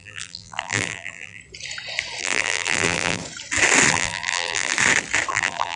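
Shallow lake water splashing and sloshing as someone wades through it, a swish with each step, several times about a second apart.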